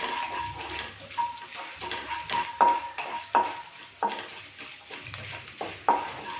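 Wooden spatula stirring and scraping roasted gram, garlic and curry leaves in oil in a nonstick kadai, knocking against the pan several times, over a light sizzle of the oil.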